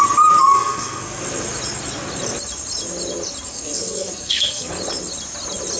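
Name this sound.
weaver bird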